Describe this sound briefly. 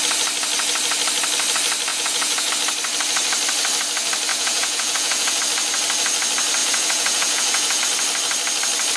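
Curtius envelope-making machine with an RA-WA feeder running, a fast, even mechanical clatter over a steady hum and a faint high whine.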